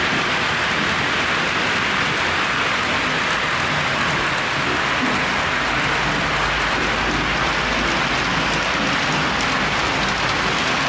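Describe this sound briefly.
Model railway freight train of silo wagons behind two model BLS Re 4/4 locomotives running along the track: a steady rushing noise of wheels on rails and running motors.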